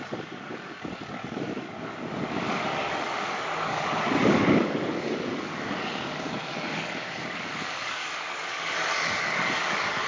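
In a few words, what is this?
tractor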